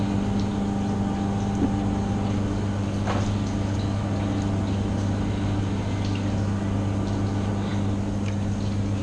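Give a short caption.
A steady low machine hum that runs without change, with a few faint clicks over it.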